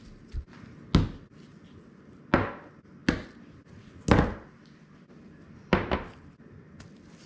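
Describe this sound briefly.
Glass spice jars being handled and set down on a kitchen countertop: a quick run of low thuds early on.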